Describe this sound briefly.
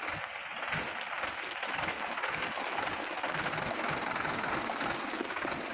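Mahindra 575 DI tractor's four-cylinder diesel engine running with a steady chug as the tractor drives past close by and pulls away.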